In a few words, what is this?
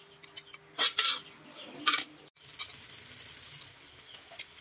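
wok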